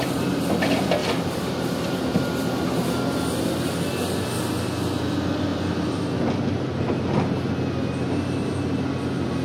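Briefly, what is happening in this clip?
Liebherr R 984C hydraulic excavator's diesel engine running steadily under load through its dig-and-dump cycle, with a few knocks and clatters of rock and soil dropping into a steel dump-truck body.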